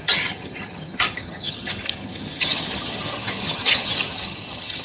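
A couple of sharp clicks, then about two and a half seconds in, marinated chicken laid on the hot grate of a charcoal grill starts sizzling steadily.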